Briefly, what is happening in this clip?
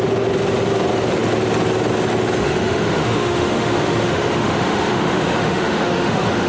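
A line of garden tractors driving slowly past one after another, their small engines running together in a steady, even mix.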